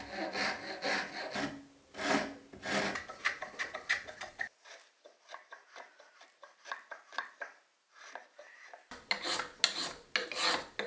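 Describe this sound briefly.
Hand file rasping the edge of a maple spoon handle.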